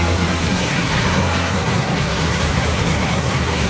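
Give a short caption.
Vintage high-wing monoplane's radial engine running at idle and low taxi power.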